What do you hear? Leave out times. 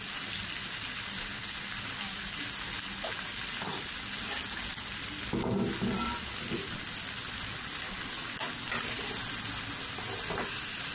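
Teriyaki-glazed pork ribs sizzling steadily on an electric grill plate, with a handful of sharp pops here and there.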